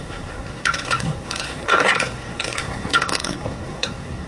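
Metal spray paint cans clinking against one another in several short clusters as they are carried and set down. The loudest clatter comes a little before the middle.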